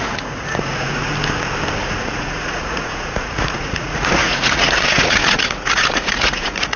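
Crackling and rustling handling noise from a recorder's microphone, with a dense run of sharp clicks that is loudest about four and a half to five and a half seconds in, over steady background hiss and hum.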